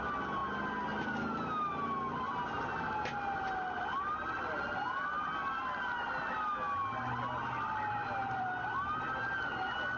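Several police car sirens wailing at once, their slow rising and falling tones overlapping out of step, over a faster-pulsing siren tone. Engine and road rumble from the pursuing cruiser sits underneath.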